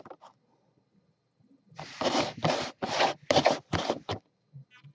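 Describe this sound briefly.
Clear plastic mini-helmet display case rubbing and scraping as it is handled and turned on the table.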